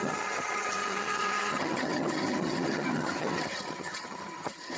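Wood lathe motor running with a steady whine; from about two seconds in, a hand-held turning tool scrapes wood inside the neck of the spinning vessel.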